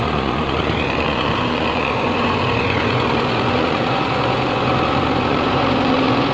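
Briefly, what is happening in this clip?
Belarus tractor's diesel engine running steadily as it drags a levelling board through a flooded field.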